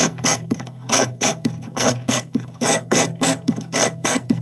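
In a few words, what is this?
sanding stick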